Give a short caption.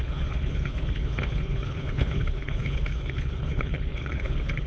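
Helicopter in steady cruise flight, heard from inside the cabin: a continuous loud drone of rotor and engine, with several steady low hums under a rushing noise.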